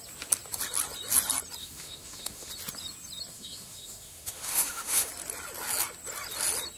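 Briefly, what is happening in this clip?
Fishing reel being cranked to bring in a hooked fish.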